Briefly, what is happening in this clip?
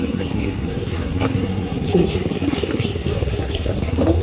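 Small boat engine running at a low, even chug.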